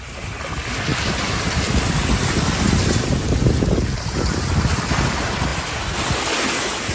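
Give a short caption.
Small sea waves breaking and washing over a shore of coral rubble, with wind rumbling on the microphone.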